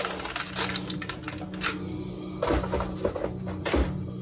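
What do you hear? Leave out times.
Light clicks and knocks of small hard objects as fabric is handled.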